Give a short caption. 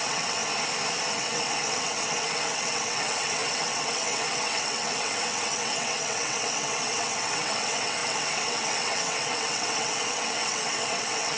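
Heat-treating furnace running: a steady, unchanging mechanical hum and hiss carrying several faint constant tones.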